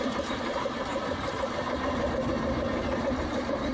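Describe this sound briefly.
Diesel engines of heavy earthmoving machinery running continuously, with a low rumble that swells and eases as the machines work.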